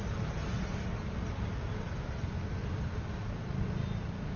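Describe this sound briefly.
Steady road traffic noise of passing vehicles.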